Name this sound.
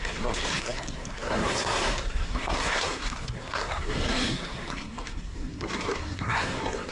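wading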